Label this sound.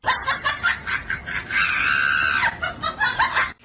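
laughter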